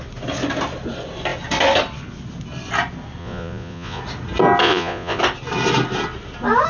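Aluminium cooking pot set down onto the fire pit: one sharp metallic clank with a short ring about four and a half seconds in, among lighter knocks and clatters of cookware.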